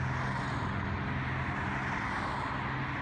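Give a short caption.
Team support cars of a cycling race convoy driving past one after another, with engine and tyre noise.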